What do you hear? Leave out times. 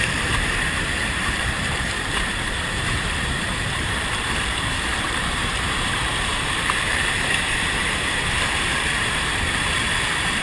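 River riffles rushing past the board: a steady, faint hiss of moving water.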